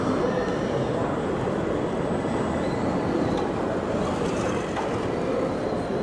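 Steady, dense rumbling din of a large, busy indoor exhibition hall, with no single sound standing out.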